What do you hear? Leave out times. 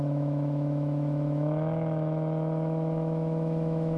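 Maserati Quattroporte Sport GTS's 4.7-litre V8 running at speed through its stock active exhaust.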